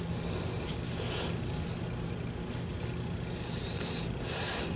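Soft rustling and rubbing of yarn and knitted wool fabric as a yarn needle is worked through the stitches and the strand drawn through during hand seaming, with one louder rustle about four and a half seconds in. A faint steady low hum lies underneath.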